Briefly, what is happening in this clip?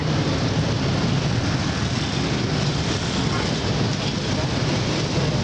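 Street rally sound: a continuous rumble of traffic with wind on the microphone, and at times a man's voice through a handheld megaphone.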